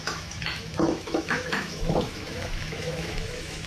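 Chopped red onion sizzling in hot oil in a stainless steel wok as it is sautéed, with a metal spoon tapping and scraping against the pan.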